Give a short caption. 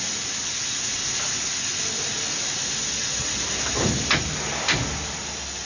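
Steady hiss of an Emmegi Comet CNC machining centre running.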